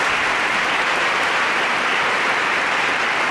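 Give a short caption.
Audience applauding.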